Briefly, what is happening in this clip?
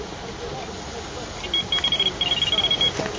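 Delkim TXi carp bite alarm sounding a run.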